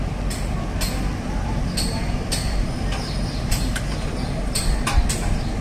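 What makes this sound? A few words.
hand tools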